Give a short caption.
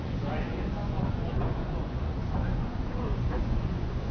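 Urban alley ambience: indistinct voices of people around, over a steady low background rumble.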